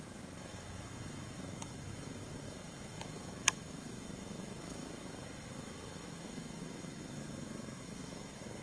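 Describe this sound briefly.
Domestic cat purring softly.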